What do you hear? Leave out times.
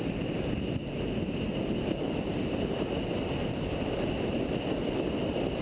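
A car driving steadily along an open road: a constant low rumble of engine, tyres and wind buffeting a vehicle-mounted camera's microphone, with no changes or separate events.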